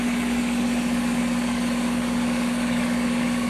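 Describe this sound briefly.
Isuzu diesel engine of a generator set running steadily on test after an alternator replacement.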